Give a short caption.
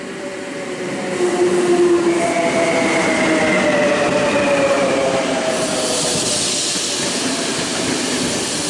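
CP class 5600 electric locomotive and its train of Sorefame stainless-steel carriages running slowly past as they pull into the station.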